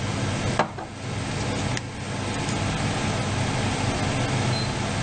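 Steady mechanical hum with hiss from a running appliance motor, with one sharp knock a little under a second in.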